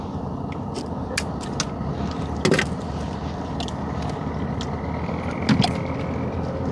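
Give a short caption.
A small boat engine running steadily, with a few sharp knocks and clicks on top.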